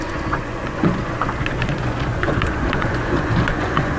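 Steady water and wind noise around a small boat, with scattered small clicks and knocks, the loudest about a second in.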